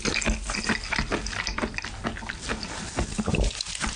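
Close-miked wet chewing of a mouthful of seaweed soup, a run of irregular squelchy mouth clicks and smacks.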